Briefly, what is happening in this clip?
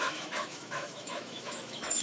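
A dog panting quickly and evenly with its mouth open, hot from exercise and cooling off after a swim.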